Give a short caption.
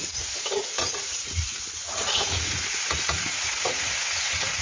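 Sliced onions sizzling in hot oil in a steel wok, stirred with a metal spatula that scrapes and knocks against the pan.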